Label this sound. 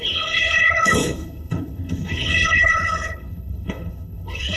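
cat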